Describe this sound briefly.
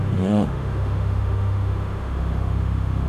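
Film soundtrack: the steady low rumble of a military vehicle's engine running.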